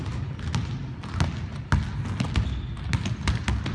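Basketball bouncing on a hardwood gym floor as it is dribbled, about two to three uneven bounces a second.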